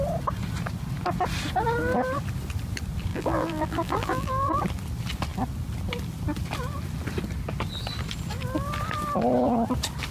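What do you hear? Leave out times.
Backyard hens clucking and calling softly while they feed, several short calls.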